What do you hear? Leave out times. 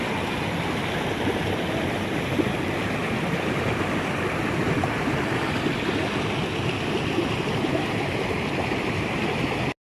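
Creek water flowing in a steady, even rush.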